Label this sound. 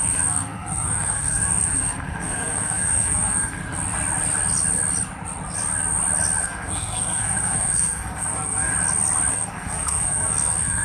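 insect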